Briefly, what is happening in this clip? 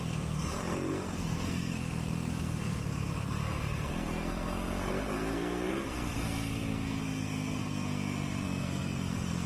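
Dirt bike engine under way on a trail ride, its pitch rising and falling with the throttle.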